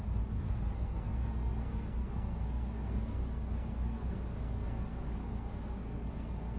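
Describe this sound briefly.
Steady low rumble of a passenger van's engine and running noise, heard from inside the cabin.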